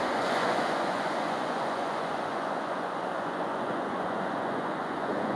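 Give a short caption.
Small ocean waves breaking and washing up over flat wet sand.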